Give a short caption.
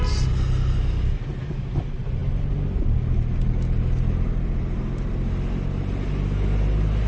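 Car cabin noise while driving on a hill road: a steady low rumble of engine and tyres.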